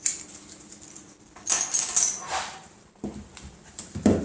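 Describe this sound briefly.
Handling noise on a wooden tabletop: paper towels rustling.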